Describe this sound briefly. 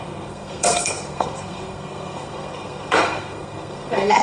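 Metal kitchenware knocking.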